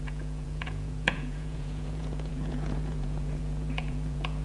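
Small scattered clicks and taps of a precision screwdriver working the screws on an iPad 2's screen frame, the sharpest about a second in and two more near the end, over a steady low hum.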